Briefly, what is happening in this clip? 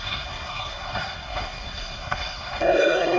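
Narrow-gauge steam locomotive No. 168, a Baldwin 4-6-0, running with a low rumble and a few scattered clanks.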